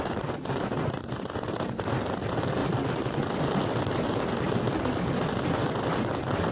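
Wind buffeting the microphone while riding on a moving motorcycle, a steady loud rushing with the bike's running and road noise underneath.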